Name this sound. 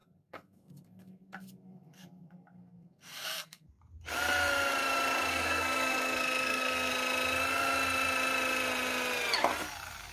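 drill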